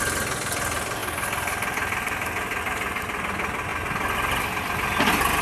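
ACE 550 NG tractor's diesel engine running steadily while its front loader works, getting a little louder about four and a half seconds in.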